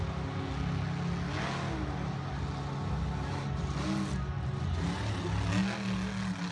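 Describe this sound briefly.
Monster truck engine running loud and revving, its pitch rising and falling as the truck drives the dirt arena.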